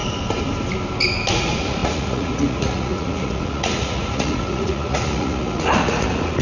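Badminton rally: rackets striking a shuttlecock with sharp smacks about every two seconds, the hardest hit about five and a half seconds in as the near player lunges, with short sneaker squeaks on the court floor in between. A faint steady hum of the sports hall runs underneath.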